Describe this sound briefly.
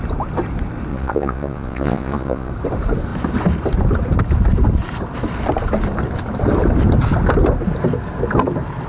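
Wind buffeting the microphone over water moving against a small boat's hull, with many short irregular knocks and rubbing from fishing gear being handled close by.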